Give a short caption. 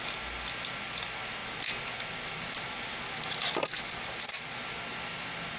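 Small mechanical clicks from a Canon TX 35 mm film SLR and its lens being handled.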